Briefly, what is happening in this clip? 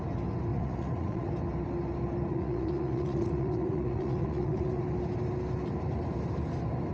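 Steady engine and road noise of a vehicle being driven.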